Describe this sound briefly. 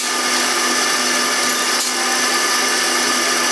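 Small metal lathe running with a steady whine as a cutting tool turns a brass bar.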